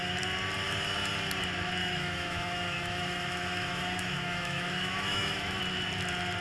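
Snowmobile engine running steadily while riding, its pitch wavering slightly up and down over a constant rushing hiss.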